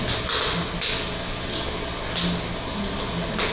Small village, Small pier, In the visitor center
Penghu County, Baisha Township